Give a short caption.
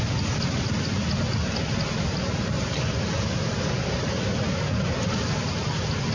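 Steady outdoor background rumble and hiss.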